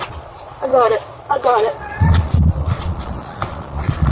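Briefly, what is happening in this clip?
A boy's footsteps on slippery, muddy ground.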